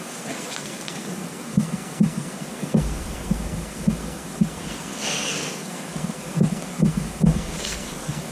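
About eight short, dull thumps in uneven groups as gloved hands push and work a Detroit 4-53T crosshead piston crown down into its skirt, squeezing the lubricated Viton seal into place.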